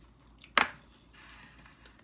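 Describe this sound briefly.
A person eating a buffalo chicken wing: quiet chewing and small scattered mouth clicks.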